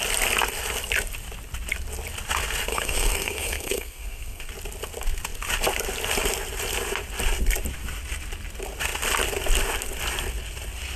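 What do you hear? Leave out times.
Gritty compressed soil block crushed and crumbled by hand into a basin of water: crackling, crunching grit, with splashing and sloshing as the crumbs fall into the water.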